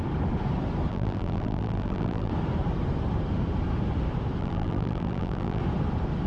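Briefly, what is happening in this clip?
Helicopter in flight: loud, steady engine and rotor noise.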